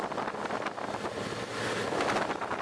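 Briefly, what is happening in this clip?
Steady drone of a light propeller aeroplane's engine and propeller in cruise, heard from inside the cabin, with a low steady hum under a rushing noise.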